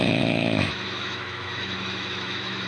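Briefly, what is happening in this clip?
A man sleeping on his back with his mouth open, snoring.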